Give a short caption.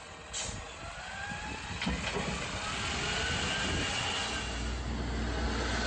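Labrie Automizer automated side-loading garbage truck driving past and pulling away, with short hisses of its air brakes and a pitch that glides as it moves off.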